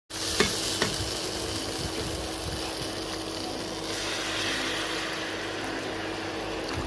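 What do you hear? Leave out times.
Thick onion-tomato masala sizzling in a kadai while it is stirred with a steel spoon, with a few light scrapes and clicks of the spoon on the pan early on. The masala is being cooked down until its water evaporates.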